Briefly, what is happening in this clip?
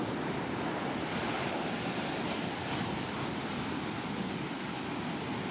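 Ocean surf: small waves breaking and washing up the shore.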